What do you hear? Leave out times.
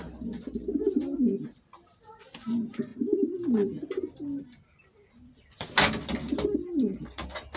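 Domestic pigeons cooing.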